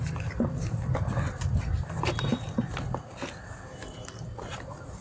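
Handling noise as a feature phone is lifted from its cardboard box and its clear plastic protective film is peeled off: scattered light clicks, taps and rustling, with a few faint short beeps.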